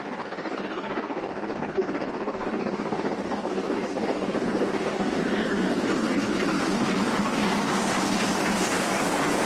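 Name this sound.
steam train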